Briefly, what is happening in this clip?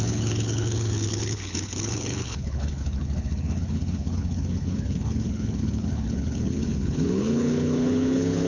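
Mud bog truck engine revving hard through the mud pit, its pitch sweeping up and falling back in long arcs, in two runs of revving with a steadier high-rev stretch between.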